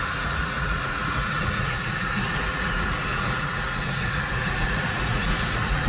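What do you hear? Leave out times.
Scratch-built 1:15 scale radio-controlled hydraulic excavator running, its hydraulic pump and drive motors giving a steady whirring hiss as it tracks across the floor, turns and moves its arm.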